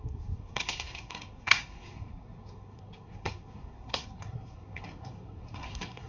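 Plastic DVD cases being handled and set down on a wooden desk: scattered sharp clicks and taps, the loudest about one and a half seconds in.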